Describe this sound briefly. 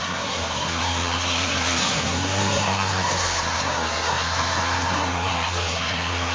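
Hart 40-volt brushless 20-inch cordless push mower running and cutting thick grass.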